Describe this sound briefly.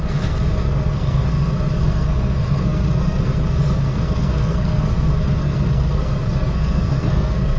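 Fendt 412 Vario tractor's diesel engine idling steadily, heard from inside the cab, with a couple of faint clicks.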